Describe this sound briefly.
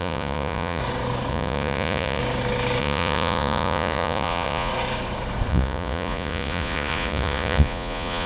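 Distant rescue helicopter flying toward the listener.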